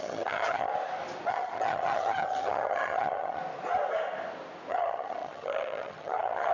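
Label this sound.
dog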